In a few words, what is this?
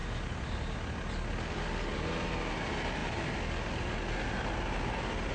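road traffic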